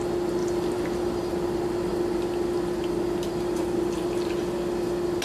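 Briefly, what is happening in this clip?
Soft, wet sounds of a creamy pasta mixture sliding from a pan into a glass baking dish as tongs push it out.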